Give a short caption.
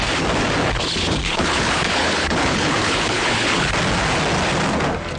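Film-soundtrack explosions.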